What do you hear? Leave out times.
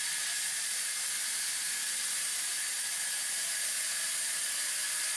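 Band saw running and cutting through a timber plank as it is pushed along the blade: a steady hiss with a thin, steady whine over it.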